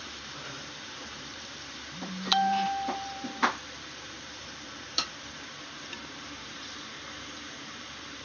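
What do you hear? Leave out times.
Potato croquettes deep-frying in hot oil with a steady sizzle. They are golden brown and nearly done.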